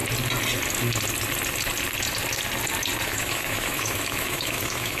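Halved bananas deep-frying in hot oil in an aluminium wok: a steady sizzle with many small crackles and pops.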